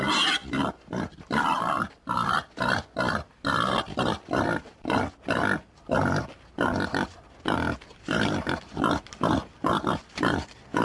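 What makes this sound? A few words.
pig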